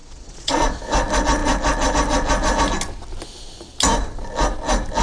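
Johnson 90 hp two-stroke V4 outboard running with a harsh, rapid rasp, out of the water on flush muffs; it sags briefly about three seconds in and picks up again a second later.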